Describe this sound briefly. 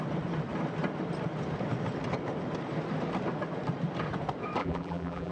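Miniature railway train running along the track, with a continuous rumble and wheels clicking over rail joints.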